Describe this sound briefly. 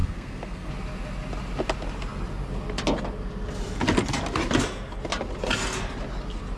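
Idling truck engine with a steady low hum.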